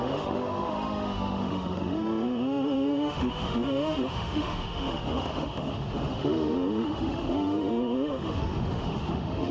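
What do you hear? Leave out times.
Off-road motorcycle engine heard close up from on the bike, revving up and down without pause as the rider accelerates and backs off over rough ground.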